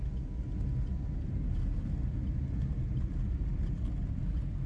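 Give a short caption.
Road and engine noise of a car driving, heard inside the cabin.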